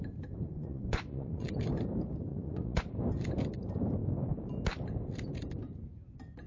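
Browning T-Bolt straight-pull rimfire rifle firing three shots about two seconds apart, each a sharp crack. Light metallic clicks of the bolt being cycled fall between the shots, over a steady low rumble.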